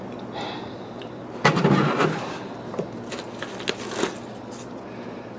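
Rustling and crinkling of tissue paper and packing as a hand rummages in a cardboard box to lift out a plant cutting, with a few short clicks and light knocks near the middle.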